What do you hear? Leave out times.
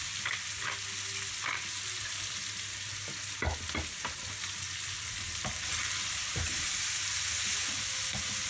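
Diced smoked pancetta with garlic and onion sizzling steadily in a metal frying pan, stirred with a wooden spatula.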